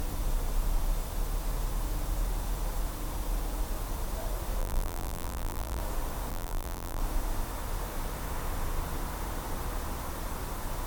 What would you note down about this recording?
3 minute recording of my back garden recorded on a Yamaha Pocketrak